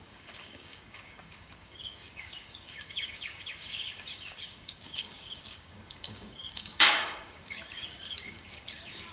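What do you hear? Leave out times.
Eating by hand: fingers squishing watery soaked rice in a metal plate, and chewing, heard as many small wet clicks. Short bird chirps repeat throughout.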